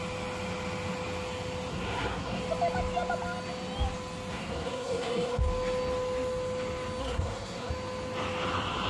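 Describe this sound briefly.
Vacuum cleaner with an upholstery nozzle running steadily, with a constant whine over the rush of air.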